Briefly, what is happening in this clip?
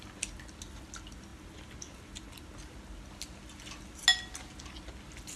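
Ceramic soup spoon and chopsticks clinking against porcelain bowls during a meal of pho.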